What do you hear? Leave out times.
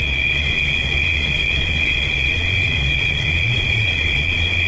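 Cricket singing a continuous, unbroken high trill, with a low rumble underneath.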